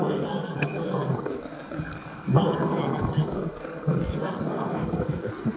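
A person's voice making unclear vocal sounds in two stretches, one at the start and one about two seconds in.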